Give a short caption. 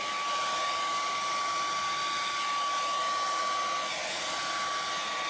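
Handheld hair dryer blowing air onto wet acrylic paint on a canvas. It makes a steady hiss of rushing air over a constant high whine from its motor.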